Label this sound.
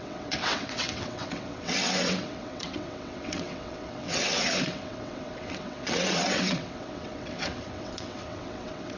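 chainsaw file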